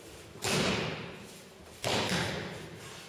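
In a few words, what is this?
breakfall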